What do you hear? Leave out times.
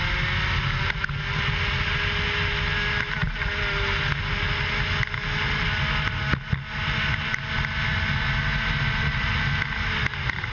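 125cc two-stroke racing kart engine heard on board at speed: its pitch climbs in repeated runs as it accelerates out of the corners, drops sharply each time it lifts for a bend.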